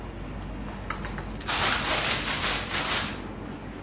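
A couple of sharp clicks, then a burst of rustling, scraping noise lasting about a second and a half.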